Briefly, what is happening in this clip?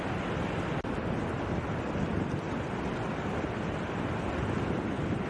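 Ocean surf washing in over a flat sandy beach: a steady, even rush of waves with no separate crashes standing out.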